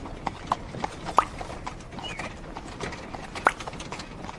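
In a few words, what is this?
horse hooves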